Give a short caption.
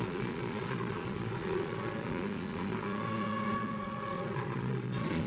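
Coal hopper cars rolling slowly past under a loadout tower.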